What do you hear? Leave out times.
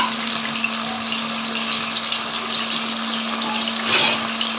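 Sliced onions frying in hot oil in a metal pot: a steady sizzle that slowly grows louder, over a steady low hum.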